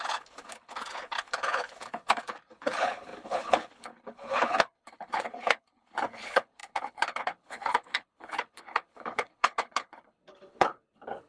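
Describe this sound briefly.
Irregular clatter and knocks of steel pipe clamps and wooden boards being handled on a workbench: metal clanks of the clamps and hollow wooden knocks as pieces are moved and set down.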